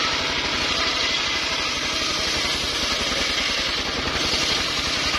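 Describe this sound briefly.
Homemade engine-driven circular saw running.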